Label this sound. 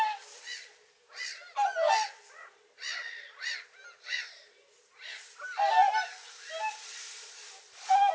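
swan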